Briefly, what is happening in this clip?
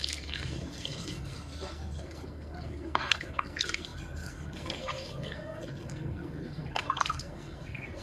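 Water scooped from a bucket with a plastic dipper and poured onto the soil of potted seedlings, in irregular splashes and trickles.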